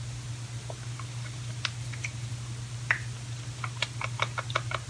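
Plastic spatula stirring thick lip gloss gel in a small plastic cup, clicking lightly against the cup. A few scattered clicks give way near the end to a quick run of about six or seven a second, over a steady low hum.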